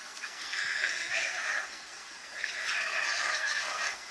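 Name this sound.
stork chick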